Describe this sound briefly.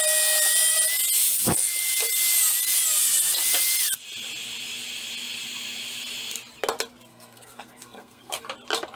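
Scattered knocks and clicks of parts being handled on a workbench.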